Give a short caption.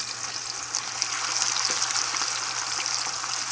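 Flour-coated stuffed chicken wing deep-frying in hot oil in a pot: a hissing sizzle full of small crackling pops.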